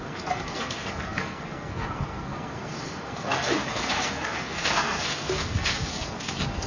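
Polar bear cubs splashing and sloshing through shallow pool water, with the splashing louder and busier from about three and a half seconds in.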